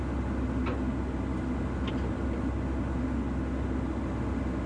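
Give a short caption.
Komatsu PC88 mini excavator's diesel engine running steadily.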